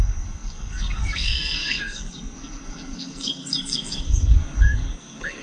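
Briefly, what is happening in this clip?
Birds chirping in short bursts over a low, gusty wind rumble on the microphone.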